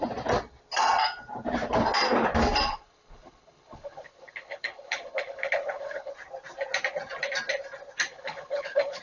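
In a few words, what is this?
whisk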